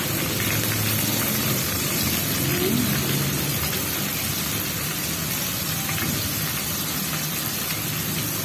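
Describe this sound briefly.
Flour-coated chicken pieces deep-frying in hot oil in a wok: a steady sizzle with scattered pops and crackles.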